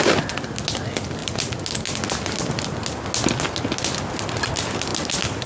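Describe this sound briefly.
A paper bag crinkling and rustling as it is handled, over the irregular crackle and snap of a wood campfire.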